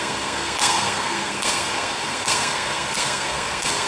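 A woven sepak takraw ball being headed straight up again and again: five sharp taps, roughly one every three-quarters of a second, the first the loudest.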